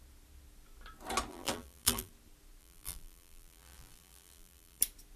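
About half a dozen irregular sharp metallic clicks and clacks from a Chinese leather sewing machine (shoe patcher) as stitched leather is worked free of its needle and presser foot; the sharpest click comes a little after one and a half seconds in, another about four and a half seconds in.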